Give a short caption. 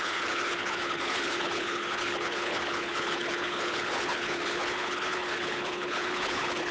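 Motorboat engine running at speed, a steady hum that shifts slightly in pitch a few times, over loud rushing wind and water noise.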